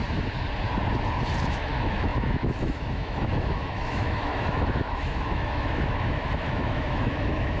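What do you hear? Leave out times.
Steady rush of wind on the microphone together with tyre and road noise from a mountain bike riding at speed on asphalt.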